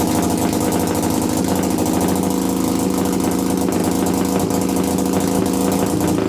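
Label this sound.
model engine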